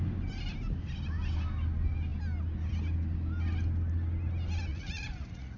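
Birds calling again and again, short wavering cries, over a steady low hum that cuts off about four and a half seconds in.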